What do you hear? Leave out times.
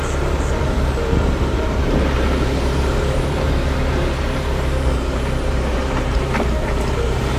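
Motorcycle engine running steadily while riding up a rough dirt track, under a loud continuous low rumble.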